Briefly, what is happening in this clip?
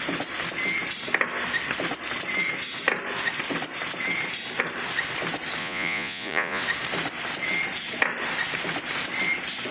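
Automatic Tetra Pak cap assembly machine running: continuous rapid clicking and clattering of its pneumatic actuators and plastic cap parts.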